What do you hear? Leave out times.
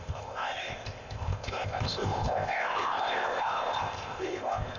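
Volleyball rally in an indoor arena: the serve and sharp hits of the ball, with players' shouts.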